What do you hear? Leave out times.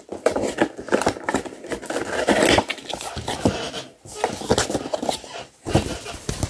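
A cardboard toy box with a clear plastic window being worked open by hand.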